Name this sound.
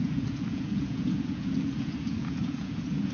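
thunder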